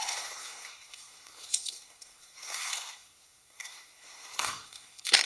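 Horizontal window blinds being handled: the slats rattle and clatter in several short bursts, with a sharp clack near the end.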